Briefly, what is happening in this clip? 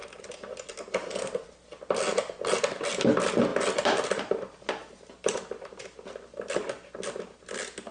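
Screwdriver and hands working the hard plastic chassis of a Saeco Talea Ring Plus espresso machine during a teardown: irregular clicks, taps and scrapes of the tool and parts, in busy flurries.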